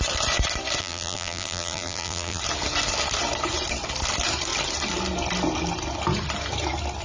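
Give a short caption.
Water poured from an electric kettle into a stainless steel pot of vermicelli just browned in hot butter and oil.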